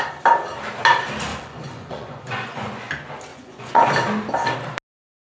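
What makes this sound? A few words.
spoon and plate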